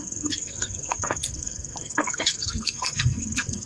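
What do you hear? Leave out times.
Someone eating frog adobo by hand: soft, scattered mouth smacks and chewing clicks at irregular intervals, a few louder than the rest, over a steady high-pitched whine.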